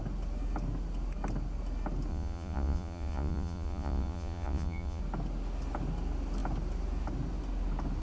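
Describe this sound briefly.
Car cabin noise in slow traffic on a wet road: steady low engine and tyre rumble.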